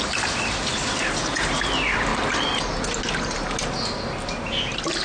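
Raw goose meat being rubbed and turned by hand in a steel basin of water: soft wet splashes and small clicks against the bowl, with a few faint chirps in the background.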